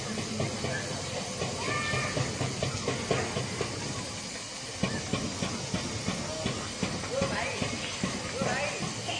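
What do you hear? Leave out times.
Steady hissing outdoor background noise.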